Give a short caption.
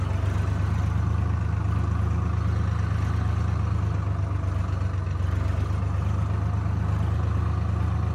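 Swaraj tractor's diesel engine running steadily as the tractor drives along, pulling a thresher behind it.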